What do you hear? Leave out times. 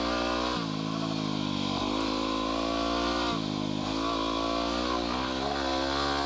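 2010 Yamaha WR250R's 250 cc single-cylinder four-stroke engine revving up and down over and over under changing throttle.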